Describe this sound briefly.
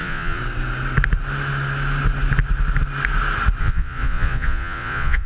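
Honda TRX90 mini quad's small four-stroke single-cylinder engine revving up and down as it is ridden hard around a dirt track, heard from a helmet camera. Its pitch climbs and drops repeatedly, with many sharp knocks and thumps over it.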